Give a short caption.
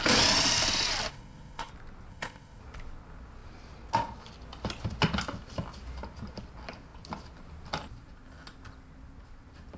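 Scattered light clicks and taps of hands and tools working the wires and screws of an electrical cut-in box.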